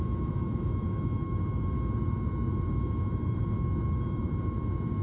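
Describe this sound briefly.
Boeing 737-9 MAX's CFM LEAP-1B turbofans heard from inside the cabin beside the engine during the climb-out after take-off. A loud, steady rumble with thin high whines above it.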